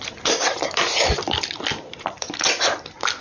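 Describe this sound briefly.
Close-miked eating sounds: wet lip smacks, chewing and sucking as snails, fish and rice are eaten by hand, a quick irregular run of sharp smacks and clicks.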